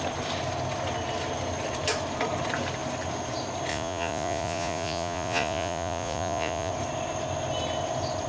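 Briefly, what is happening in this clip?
Thick curry simmering and bubbling in a nonstick kadai as a wooden spatula stirs it, over a steady hum. A few sharp taps of the spatula against the pan stand out.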